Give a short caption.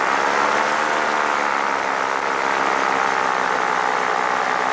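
Paramotor engine and propeller running continuously in low flight.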